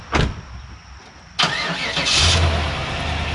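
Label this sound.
car engine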